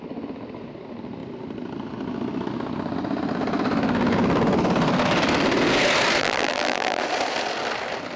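Longboard wheels rolling over rough asphalt, a gritty rumble that swells as the board passes close by about six seconds in, then fades.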